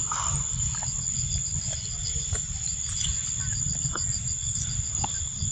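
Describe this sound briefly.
Forest ambience: insects chirring steadily at a high pitch over a constant low rumble, with a few soft clicks as macaques eat mango.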